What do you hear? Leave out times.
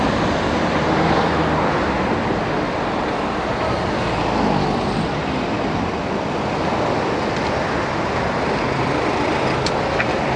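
Steady city road traffic heard from a bicycle riding in it: the engine and tyre noise of cars passing close by, with rumble from the rider's own movement.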